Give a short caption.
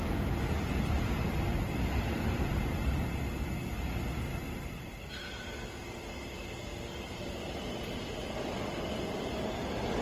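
New York City subway train running through the station, its wheels rumbling on the rails.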